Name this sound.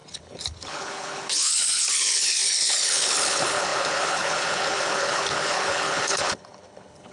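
drill press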